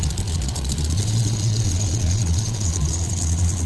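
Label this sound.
car engine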